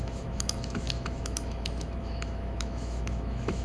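Computer keyboard being typed on: irregular, quick key clicks, over a faint steady low hum.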